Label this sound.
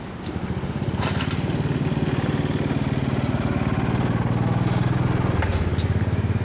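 motorcycle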